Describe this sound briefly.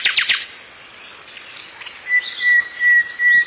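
Small bird chirping and trilling in quick runs of high notes with short pauses.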